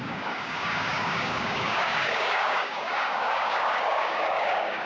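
Jet engine noise from a pair of Kawasaki T-4 trainers flying past in formation just after takeoff. The loud, even noise grows over the first couple of seconds and dips briefly about three seconds in.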